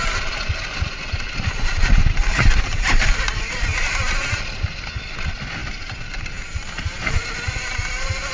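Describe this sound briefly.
Kuberg Ranger electric off-road motorbike ridden hard on a rough dirt trail.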